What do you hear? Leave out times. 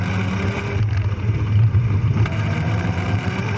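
Electric drive motor and drivetrain of a Power Racing Series kart (a rebuilt Power Wheels ride-on) running at speed. Its whine climbs in pitch several times as it accelerates out of turns and drops as it slows, over a steady low hum.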